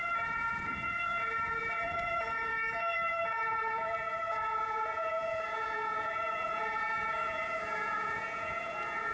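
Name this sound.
siren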